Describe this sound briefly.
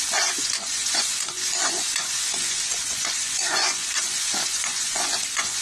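Green peas, onion and ginger-garlic sizzling in hot oil in a kadhai while a spoon stirs them. The spoon scrapes and knocks against the pan in irregular short clacks over a steady hiss.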